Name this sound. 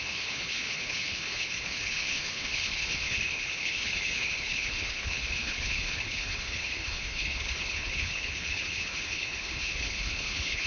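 waterfall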